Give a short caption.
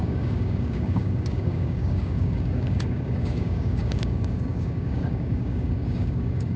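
Boat engine running steadily with a low hum.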